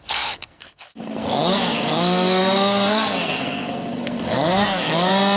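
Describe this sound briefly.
A few light clicks and knocks.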